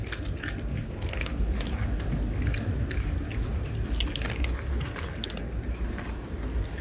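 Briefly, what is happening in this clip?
Kittens crunching dry cat kibble: a steady run of irregular small crunches and clicks over a low steady rumble.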